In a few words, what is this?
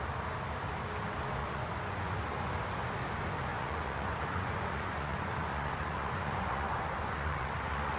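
road traffic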